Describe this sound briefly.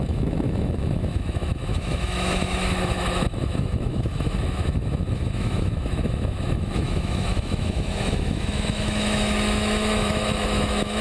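Honda CB600F Hornet's inline-four engine running under way, with heavy rushing wind noise over the microphone.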